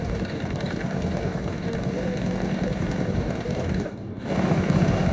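Straw hat sewing machine running at speed with a rapid, even chatter as it stitches a strip of white material. It stops briefly about four seconds in, then starts again slightly louder.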